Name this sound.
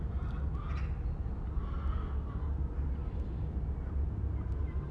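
ambience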